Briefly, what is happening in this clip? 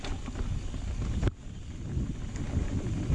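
Wind buffeting the GoPro microphone and a Santa Cruz Blur cross-country mountain bike's tyres rumbling down a rough dirt singletrack at speed, with small rattles and knocks from the bike.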